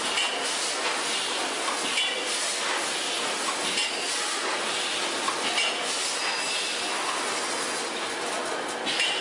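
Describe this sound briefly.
VFS5000FS vertical form-fill-seal granule packaging machine running.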